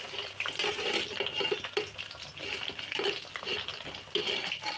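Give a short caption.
Metal spoon scraping and clinking against steel cookware as spiced mutton and potatoes are spooned out of a steel pan onto rice. Repeated sharp clinks come in among short scrapes, some with a brief metallic ring.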